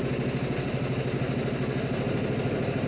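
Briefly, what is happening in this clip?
Wood-Mizer LT15 portable sawmill's gas engine running steadily at an even speed.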